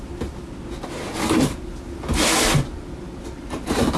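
Cardboard box being turned and slid across a wooden tabletop: two short scrapes, the second about halfway through being the louder, and a few light clicks near the end as a utility knife is brought to the taped seam.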